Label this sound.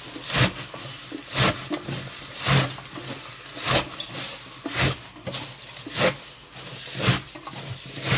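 kneading vegetables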